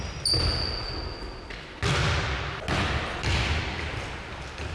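Basketball bouncing on a hardwood court, four irregular echoing bounces, with a sneaker squeaking on the floor in the first second or so.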